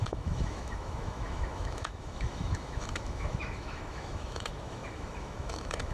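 Knife carving a notch into a wooden peg, the blade pushed across the stick up to a stop cut, with four sharp, separate clicks as it bites and chips come away.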